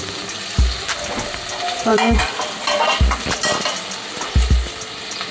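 Sliced onions sizzling in hot ghee in an aluminium pressure-cooker pan as they are sautéed, a steady frying hiss. A spoon stirs and scrapes them, with short knocks against the pan about once a second.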